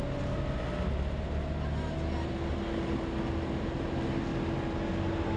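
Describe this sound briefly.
Volvo B7TL double-decker bus under way, heard from the upper deck: diesel engine rumble whose note glides up and down with the road speed and gears.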